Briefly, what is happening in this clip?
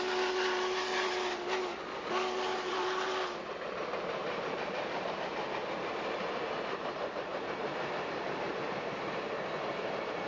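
Clinchfield 676, an articulated steam locomotive, working as it approaches and passes close by, its running noise growing louder.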